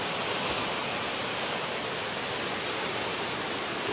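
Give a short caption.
Whitewater river rapids rushing steadily at a standing wave, a continuous even rush of water.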